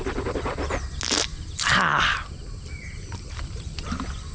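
A man gargling water, a quick rattling in the throat, then spitting it out twice in short bursts about a second and two seconds in; the second spit is louder and throaty.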